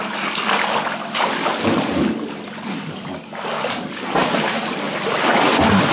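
Shallow seawater splashing and sloshing as people wade and swim in it, with louder splashing near the end as a swimmer dives forward.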